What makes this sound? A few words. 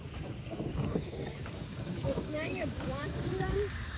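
fountain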